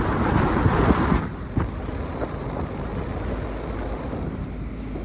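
Vehicle running, with a steady rumble of road noise and wind buffeting the microphone; louder for the first second and a half, then even.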